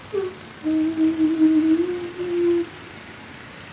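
A woman humming quietly: a brief short note, then one long held hum lasting about two seconds, which stops well before the end.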